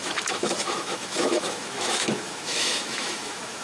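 One-handed quick bar clamp being set and squeezed onto a freshly glued wooden handle: a few light clicks and knocks of plastic and wood, then a short soft rasp about three seconds in.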